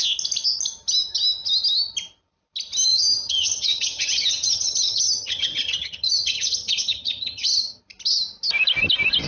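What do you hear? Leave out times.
A small songbird singing long runs of rapid, high twittering notes, broken by a few short pauses.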